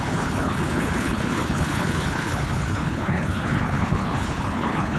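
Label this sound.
traffic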